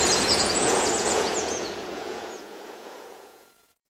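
Outdoor background noise with faint high chirps in the first second or so, fading out steadily to near silence about three seconds in.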